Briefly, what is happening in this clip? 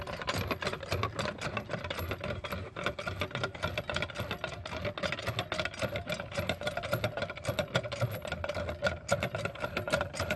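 Hand pump being worked by its handle: a rapid, continuous run of metallic clicks and rattles from the handle linkage and plunger.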